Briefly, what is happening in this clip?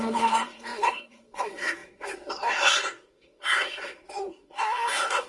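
Newborn baby crying in repeated bursts with a wavering pitch, breaking off between breaths while being bathed.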